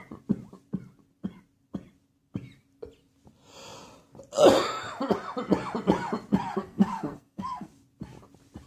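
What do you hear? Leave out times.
A person coughing from spring allergies, in repeated fits of several coughs each, with short single coughs between the fits.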